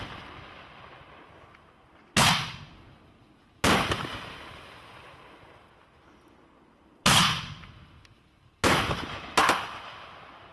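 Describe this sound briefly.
Superior Fireworks 'Rolling Thunder' consumer firework cake firing its shots.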